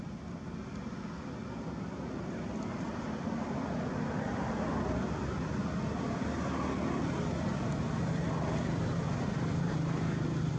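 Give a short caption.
Steady outdoor background of road traffic.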